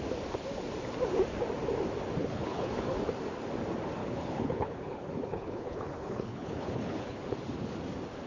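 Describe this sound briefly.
Muffled rushing water noise from a camera held underwater, a steady grainy wash with the sound low and dull.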